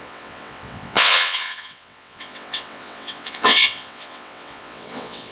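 A homemade airgun pistol fires once about a second in, a sharp crack with a short ring after it, at a small tin can at close range. A few small clicks follow, then a second sharp metallic knock near the middle.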